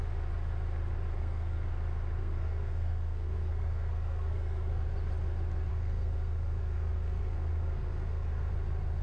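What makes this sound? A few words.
boat engine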